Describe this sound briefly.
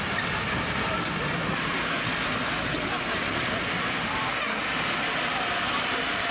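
Motor-racing trackside din: engines running with indistinct talking over them.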